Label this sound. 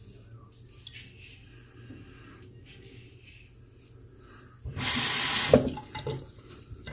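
sink tap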